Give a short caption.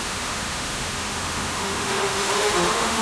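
Buckfast honey bees flying in and out of the hive entrance, buzzing, the pitch wavering up and down and swelling as single bees pass close by.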